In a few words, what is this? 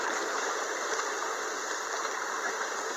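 river rapids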